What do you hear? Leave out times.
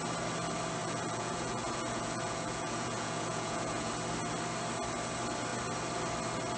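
CNC milling machine spindle running at high speed while a small engraving bit cuts lettering into a 52100 tool-steel coin die: a steady high whine over an even hiss.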